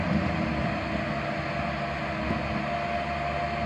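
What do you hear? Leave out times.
Amphibious rubber-tracked tractor's engine running steadily.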